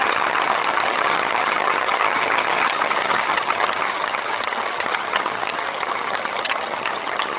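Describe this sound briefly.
A large crowd applauding in a standing ovation: a dense, sustained clapping that eases off slightly over time.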